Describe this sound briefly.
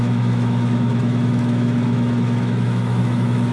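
Milling machine spindle running steadily with an end mill turning, a constant hum with a few fixed tones, as the cutter is fed in to touch down on the side of the steam engine bed.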